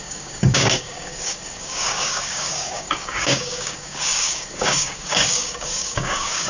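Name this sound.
cloth wiping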